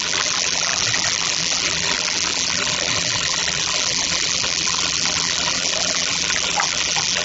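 Broccoli sizzling in oil in a hot electric skillet, with water squirted in to steam it: a steady, even hiss with a few faint crackles.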